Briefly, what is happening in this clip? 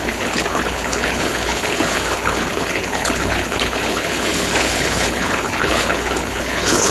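A pot of Spam and kimchi hotpot bubbling at a simmer.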